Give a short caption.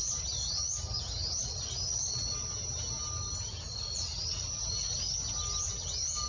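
Tropical forest ambience: a steady high-pitched insect drone under many short, rising chirps from small birds.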